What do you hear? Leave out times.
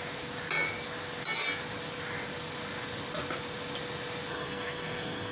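A metal spatula clanks and scrapes against a kadai while prawn masala is stirred.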